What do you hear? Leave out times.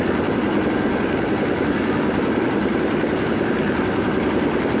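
Portable concrete mixer running steadily, its engine-driven drum turning with a continuous mechanical rattle as it churns a mix of cement, sand and stone.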